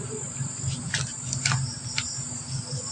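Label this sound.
insects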